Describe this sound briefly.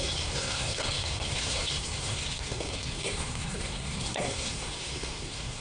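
Fish pieces frying in hot mustard oil in a metal kadai, a steady sizzle. A metal spatula clicks against the pan now and then as the fried pieces are lifted out.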